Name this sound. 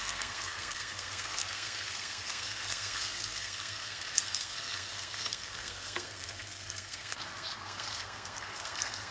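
frying pan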